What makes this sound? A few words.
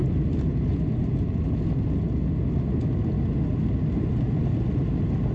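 airplane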